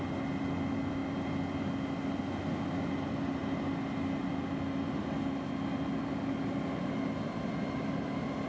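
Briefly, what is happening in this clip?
Diesel engine of a 2007 Peterbilt 340 crane truck running steadily, powering the hydraulics of its 26-ton crane as the boom extends and the hook rises. It is a steady hum at one pitch with fainter, higher steady whines above it.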